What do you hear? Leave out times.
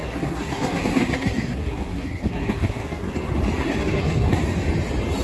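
Cars of a mixed freight train rolling past at trackside: a steady rumble of steel wheels on the rails.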